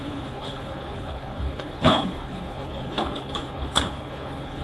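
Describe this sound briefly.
Hammer striking a screwdriver to drive a part into a 68RFE automatic transmission clutch drum: dozens of sharp taps in irregular runs and pauses, some ringing briefly.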